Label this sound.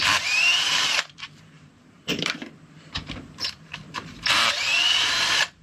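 cordless drill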